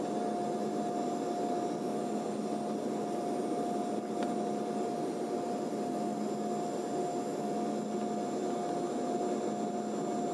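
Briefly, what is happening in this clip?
Embraer 145's rear-mounted Rolls-Royce AE3007 turbofan heard from inside the cabin on final approach: a steady roar with a constant high whine.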